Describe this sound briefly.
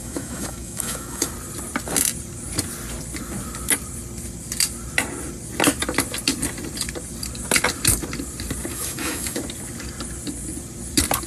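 Small metal parts and screws clinking on a hard tabletop and plastic toy-train chassis pieces clicking as a motorized toy train is taken apart by hand with a small screwdriver. Scattered sharp clicks.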